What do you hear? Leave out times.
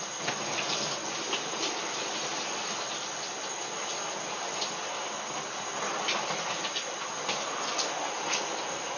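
Shower spray running steadily, water pouring over soaked jeans and spattering into the bathtub.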